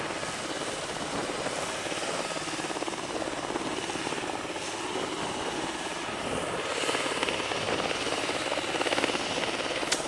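Eurocopter AS532 Cougar military helicopter flying low close by, its rotor beating rapidly and its turbines running steadily.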